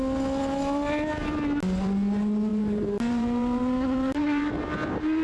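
Motorcycle engine running under throttle on the move, heard from onboard with wind rush underneath. Its pitch climbs steadily and then drops or jumps abruptly several times, with a short click at some of the changes.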